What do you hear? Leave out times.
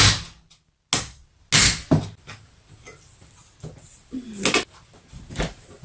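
Hammer blows on a wooden window frame: about ten sharp, irregularly spaced strikes.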